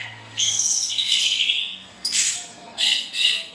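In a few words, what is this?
songbird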